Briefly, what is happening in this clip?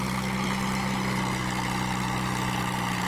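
Farmall tractor engine running steadily under load as it pulls a weight-transfer sled at low speed.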